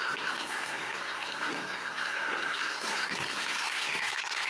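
Eggplant slices frying in hot oil in a steel pan, a steady sizzle with fine crackles and pops of spattering oil. The crackling grows louder about three and a half seconds in.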